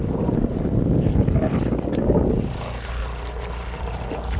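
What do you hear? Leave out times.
Small boat's motor running steadily under way.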